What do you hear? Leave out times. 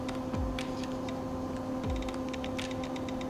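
Scattered light clicks and taps at an uneven pace, over a steady electrical hum.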